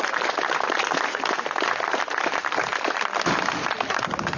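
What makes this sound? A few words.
applause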